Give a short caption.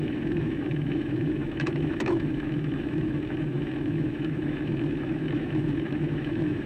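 Steady road noise of a bicycle climbing slowly: tyres rolling on tarmac and the drivetrain turning.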